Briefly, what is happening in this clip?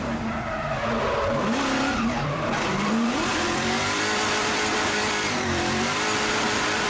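LS V8 engine of an LSX-swapped Nissan drift car heard from inside the cabin, revving up and down hard through a drift run, with tyres squealing.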